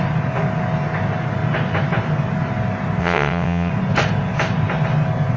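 A steady low hum with faint steady tones above it, and a scattering of light knocks and clicks, the loudest a little past halfway.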